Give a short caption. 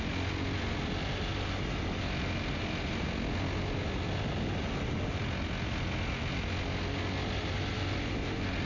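Quarter midget's single-cylinder Briggs & Stratton Animal engine running steadily as the car laps the track, heard close up from a camera mounted on the car.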